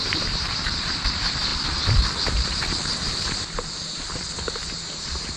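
A steady, high-pitched insect chorus that pulses throughout, with footsteps on a dirt bush track underneath.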